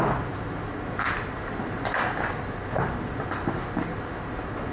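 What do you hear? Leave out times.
Handling sounds as paper instruction booklets are picked up and gathered off a stone countertop.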